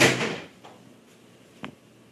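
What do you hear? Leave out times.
Rustling and knocking handling sounds as a picture book is moved about and a page is turned.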